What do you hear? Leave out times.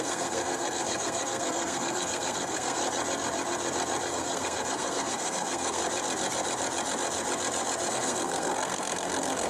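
End mill on a mini milling machine taking a light facing cut across the base of a brass bearing block. The spindle runs with a rapid, even pulsing as the cutter teeth bite the brass, starting abruptly and carrying on steadily.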